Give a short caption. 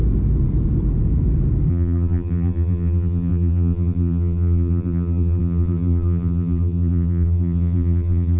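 Steady low roar inside a Boeing 737 cabin on approach: engine and airflow noise over the extended flaps.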